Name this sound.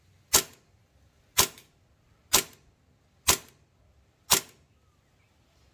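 airsoft pistol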